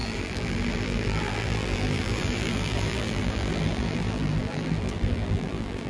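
Steady city street noise in heavy rain and wind: traffic passing under a constant hiss of rain, with a low rumble of wind.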